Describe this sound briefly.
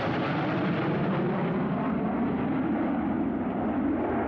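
Jet engine noise from a formation of four Su-27 fighters passing overhead.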